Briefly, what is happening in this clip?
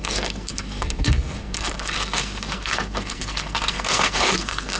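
Paper and plastic packaging crinkling and tearing as a new part is unwrapped by hand.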